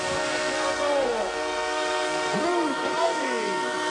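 Arena goal horn sounding a steady, loud chord right after a Kings goal, with the crowd shouting and cheering over it.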